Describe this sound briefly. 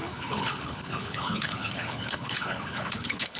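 Steel tools and parts knocking and clinking against each other.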